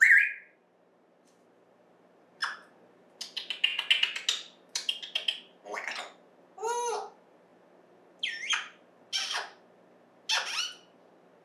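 African grey parrot giving a string of short separate vocalisations: squawks, a quick rattle of clicks and a few whistled calls that loop up and down in pitch, about one burst every second.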